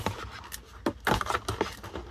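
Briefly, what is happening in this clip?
Hands handling a cardboard box and prying a folding pocket knife out of its foam insert: a string of light scrapes, rustles and clicks.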